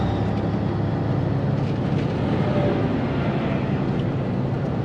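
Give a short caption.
Cabover Peterbilt semi truck's diesel engine and road noise inside the cab while cruising at highway speed.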